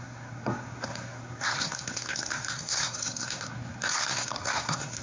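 Plastic trading-card packaging crinkling and crackling as it is handled. One click comes about half a second in, then two stretches of dense, irregular crackle.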